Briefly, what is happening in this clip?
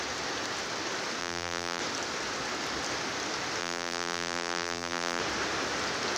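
Heavy rain falling steadily, an even hiss with a few sharper ticks of individual drops.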